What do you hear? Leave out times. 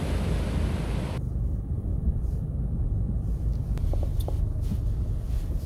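4x4 vehicles driving through a flooded forest track, engines running with water splashing and swishing around the wheels.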